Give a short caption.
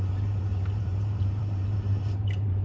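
Tap water running into a stainless-steel electric kettle as it fills, over a steady low hum.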